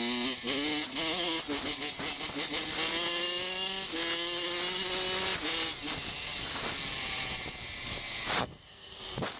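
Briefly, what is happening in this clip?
Two-stroke motocross bike engine heard from on board the bike, its pitch repeatedly climbing under throttle and falling back.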